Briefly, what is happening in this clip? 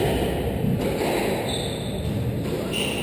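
Squash rally.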